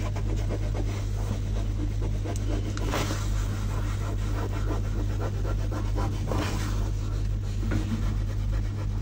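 Damp microfiber cloth rubbing over a matte kitchen cabinet, wiping grease off in faint, irregular scrubbing strokes, over a steady low hum.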